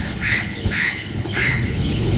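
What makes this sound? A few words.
boat engine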